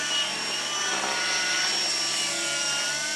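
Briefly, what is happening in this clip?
Two radio-controlled model helicopters, an Align T-Rex 700 nitro and a Hirobo SDX, hovering low: a steady high whine of engines and rotors, its pitch wavering slightly up and down.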